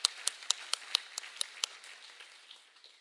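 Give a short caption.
Audience applauding a recipient.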